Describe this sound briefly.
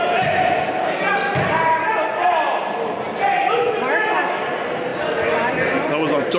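Basketball game sounds in a large gym with a loud, echoing room: a ball bouncing on the hardwood floor and sneakers on the court, over steady crowd and player voices.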